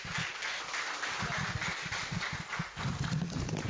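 Close rustling and handling noise with irregular low knocks and thumps, as of cloth and a microphone being handled.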